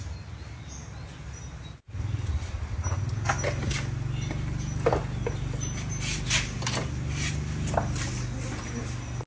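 Cast-iron gas ring burner running under a cooking pot: from about one and a half seconds in, a low steady rumble of the flame with a few light ticks over it.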